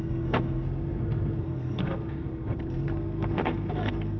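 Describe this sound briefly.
Inside a car driving over a snow-covered, rutted road: a steady rumble of engine and tyres with a constant hum.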